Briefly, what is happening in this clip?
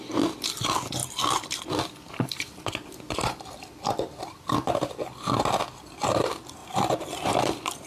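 Close-miked crunching of ice blocks coated in matcha and milk powder, bitten and chewed.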